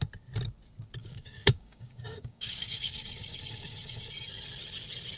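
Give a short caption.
Sped-up scraping hiss of a sharpening stone on a guided rod stroked rapidly along a kitchen knife's edge in a clamp-type sharpening system.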